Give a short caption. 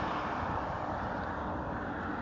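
A vehicle passing by.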